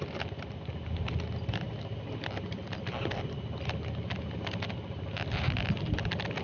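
Spinning reel ticking irregularly as line is wound in against a hooked fish, over a steady low rumble.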